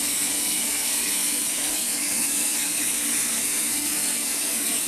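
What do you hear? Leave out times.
Sawmill band saw running and cutting lengthwise through a teak log: a steady, unbroken noise of the blade in the wood over the machine's drive.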